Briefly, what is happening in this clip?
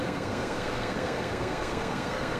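Steady background din of a busy indoor shopping mall: distant crowd chatter over a constant hum.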